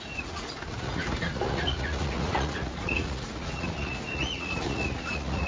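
Young Harzer Roller canaries flapping their wings as they bathe under a bird shower, with short chirps and a string of thin call notes near the end, over a steady low rumble.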